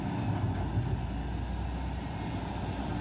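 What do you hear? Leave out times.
Heavy diesel machinery of a Hidromek 500LC excavator loading a ten-wheel dump truck: engines running steadily under load.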